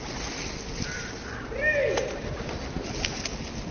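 Outdoor ambience around a feeding flock of pigeons: a steady hiss with a few faint taps, and a short rising-then-falling voice-like call about two seconds in, the loudest sound.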